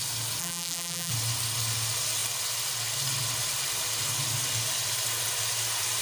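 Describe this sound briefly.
Onions, tomatoes and ginger-garlic paste sizzling loudly in hot ghee in a metal wok as they are stirred with a metal spoon, over a steady low hum.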